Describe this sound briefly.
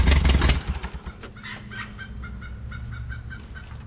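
1957 Oliver Super 55 four-cylinder gas engine being started.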